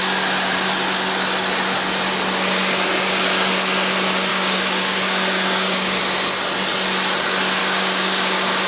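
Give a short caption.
A motor-driven machine running steadily, with a constant hum under a loud hiss.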